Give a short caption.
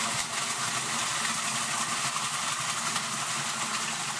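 Wanner 20.20 slow-speed plastic grinder, with a 4 kW motor and reduction gear, chopping clear polystyrene CD cases: a loud, dense crunching of plastic being cut over the steady hum of the drive.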